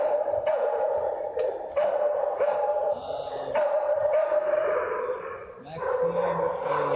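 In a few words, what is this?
dog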